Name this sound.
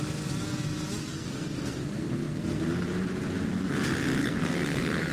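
motorcycle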